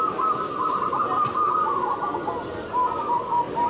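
A chorus of many caged zebra doves (perkutut) cooing at once, their coos overlapping without a break, with a run of short evenly spaced notes standing out about three seconds in.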